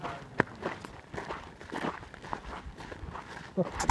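Footsteps of people walking on sandy ground: a few short, uneven steps, with faint voices.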